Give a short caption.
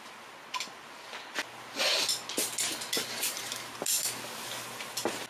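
Hand tools clinking and clicking against metal as a socket, extension and ratchet are handled during engine timing work, with a few short scraping swishes in between.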